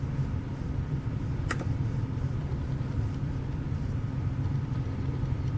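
A steady low hum, with a single sharp click a little under two seconds in, a laptop key press.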